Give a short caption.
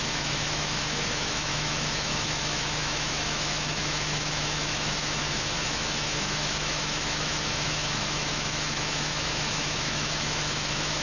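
Steady static hiss with a faint electrical hum underneath, unchanging throughout: the noise of the recording chain with no live sound on it.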